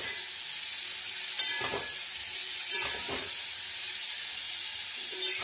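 Cauliflower florets frying in groundnut oil in a kadai: a steady sizzling hiss, with a spatula scraping through them about five times as they are stirred to coat them in chilli powder and salt.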